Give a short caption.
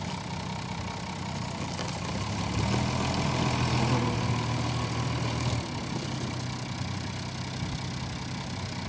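Massey Ferguson 399 tractor's six-cylinder diesel engine running as the four-wheel-drive tractor drives slowly around.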